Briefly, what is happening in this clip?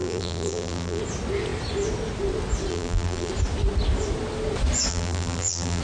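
Bird calls.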